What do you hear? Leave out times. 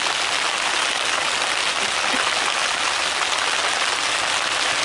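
Rain falling, a faint steady patter.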